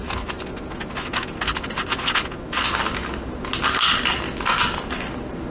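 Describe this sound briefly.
A 2x2 Rubik's cube being turned by hand, its plastic layers clicking in uneven runs of quick turns with short pauses between them.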